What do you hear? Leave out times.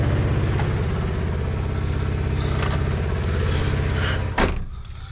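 Road train's engine running at idle, heard in the cab as a steady low rumble.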